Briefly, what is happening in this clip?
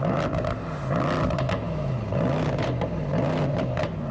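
Mercedes-AMG E63S twin-turbo V8 revved through a GTHAUS Meisterschaft exhaust with its valves open.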